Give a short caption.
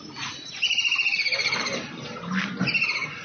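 A bird calling outdoors.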